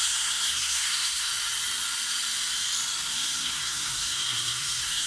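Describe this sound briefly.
Syma S107G remote-control helicopter in flight: its small electric motors and rotors give a steady high-pitched whine that wavers slightly in pitch.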